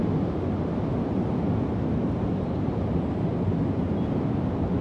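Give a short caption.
Strong wind, gusting at 40 to 50 miles an hour, rumbling steadily on the microphone.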